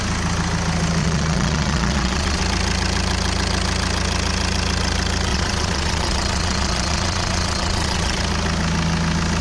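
Volkswagen 2.0 TDI CJAA four-cylinder common-rail diesel idling steadily, heard close at the open engine bay. It is running on freshly fitted, larger Bi-turbo TDI injectors, and the idle sounds cammed.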